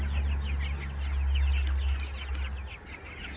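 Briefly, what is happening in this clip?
Flock of young chickens clucking and calling while pecking at corn, with many quick pecking taps.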